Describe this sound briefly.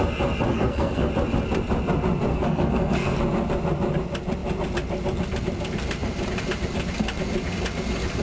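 Metre-gauge steam locomotive working hard up a grade, heard close up from just behind it: its exhaust beats from the chimney in a quick, even rhythm.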